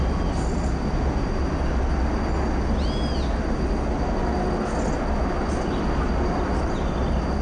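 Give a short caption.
Forest birds calling.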